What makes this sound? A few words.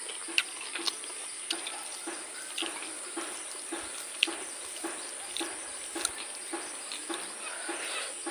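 rooster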